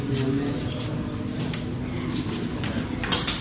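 Indistinct murmur of several people's voices in a small stone room, with a short, louder rustle about three seconds in.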